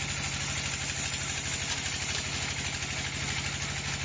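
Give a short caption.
Large band sawmill running, its blade sawing a board off a teak log: a steady machine hum under the even hiss of the cut.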